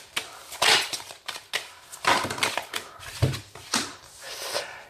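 A deck of oracle cards being handled and shuffled, giving a series of sharp card snaps and clicks, the loudest about a second in, as a card is drawn and laid down on a cloth mat.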